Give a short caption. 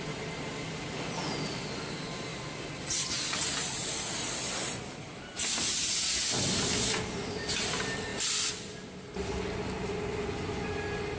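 Kitchen-towel roll packing machine running with a steady hum, its pneumatic cylinders letting out short hisses of air several times, with a few sharp clicks between them.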